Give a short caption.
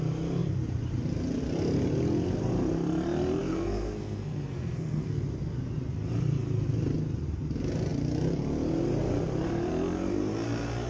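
Small motorcycle engine revving up and dropping back over and over as it accelerates and slows through tight turns, heard from on the bike itself.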